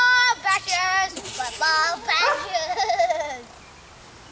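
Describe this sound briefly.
A boy's high-pitched, wordless vocal noises: squeals and sliding calls in short bursts.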